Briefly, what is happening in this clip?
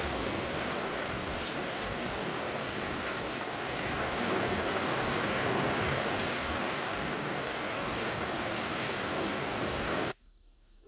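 Heavy downpour falling on the roof overhead, a loud, even rush of rain that is so noisy it feels as if the ceiling might give way.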